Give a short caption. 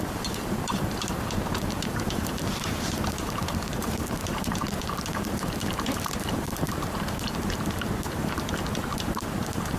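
Campfire crackling.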